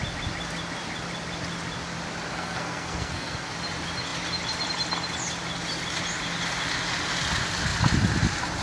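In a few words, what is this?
rain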